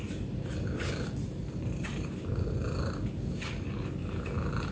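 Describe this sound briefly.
Tabby cat purring steadily, a low continuous rumble.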